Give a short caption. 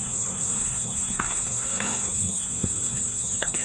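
A steady, high-pitched chorus of insects droning without a break.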